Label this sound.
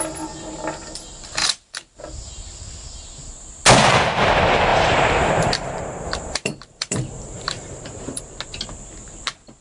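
rifle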